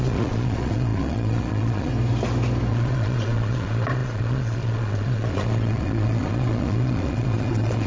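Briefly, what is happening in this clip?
A large kitchen knife slicing boiled pork on a wooden cutting board, with a few sharp knocks of the blade on the board, over a steady low machine hum.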